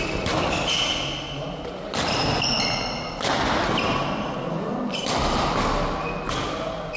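Badminton doubles rally: rackets hitting the shuttlecock in about five sharp, echoing strikes a second or two apart, with sports shoes squeaking briefly on the court between the shots.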